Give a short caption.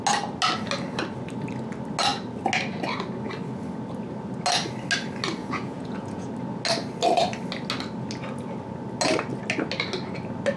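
A metal spoon clinking and scraping against a jelly jar as jelly is dug out by the spoonful.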